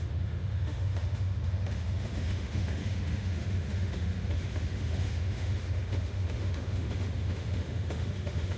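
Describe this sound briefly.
Diesel locomotives hauling a limestone train pass close by under power, their engines giving a loud, steady low rumble.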